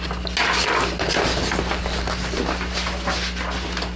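Soft rustles and light clicks of handling and movement as a paper card and marker are handled and the card is put up on a quilt, bunched in the first second and a half and then fainter, over a faint steady hum.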